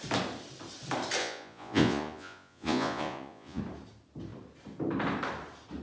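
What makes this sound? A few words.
knocks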